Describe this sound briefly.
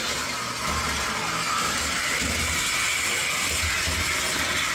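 O-27 toy electric steam locomotive running on its track under conventional transformer power: a steady motor whir and wheel rumble that swells and fades as it circles. It is running smoothly, freshly cleaned and lubricated.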